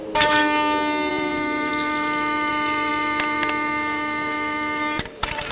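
Gaggia Babila super-automatic espresso machine running as it brews an espresso. A faint, steady electric hum starts about half a second in and cuts off sharply near the end, followed by a few clicks.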